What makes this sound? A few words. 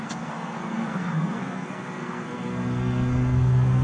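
engine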